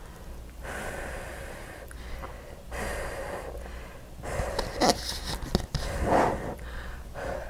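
A woman eating spicy Mala Buldak cup noodles close to the microphone: airy breathing and sucking noises as she slurps the noodles, with several short louder slurps in the second half.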